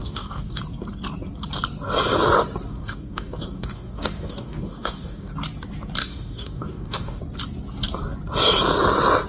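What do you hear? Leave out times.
A person eating instant noodles: chewing with many small wet mouth clicks, broken by a few louder slurps.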